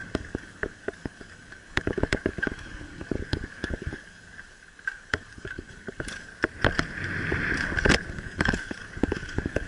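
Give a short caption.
Mountain bike riding fast down a dirt forest trail, heard from a helmet camera: wind rushing over the microphone, tyres rumbling on the dirt, and frequent sharp knocks and rattles as the bike hits roots and bumps, over a steady high buzz.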